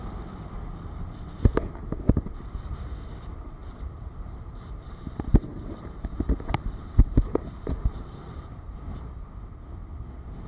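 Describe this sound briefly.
Wind buffeting the camera microphone and water rushing past an inflatable banana boat towed at speed over a speedboat's wake, with irregular sharp knocks and slaps as the boat bounces and spray hits.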